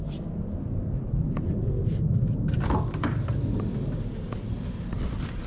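Steady low rumble on the microphone, with a few light clicks and knocks in the middle.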